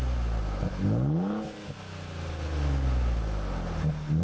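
Ford Bronco Raptor's 3.0-litre twin-turbo V6 running through an AWE SwitchPath catback exhaust, revved in two blips, about a second in and again near the end, with a steady exhaust note between them.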